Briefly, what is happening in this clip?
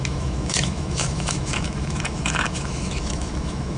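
Kinder Joy plastic packaging handled and torn open by hand: crinkling and tearing of the thin toy wrapper with scattered sharp clicks and snaps of the plastic shell and toy parts.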